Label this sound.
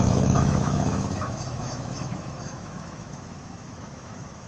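tram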